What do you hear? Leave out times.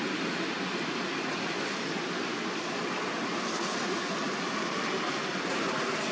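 Steady, even outdoor background noise with no distinct source.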